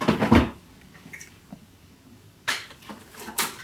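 Handling noises around a wooden box holding a plastic bag of ashes: a heavy, noisy bump just after the start, then two short sharp knocks or rustles near the end.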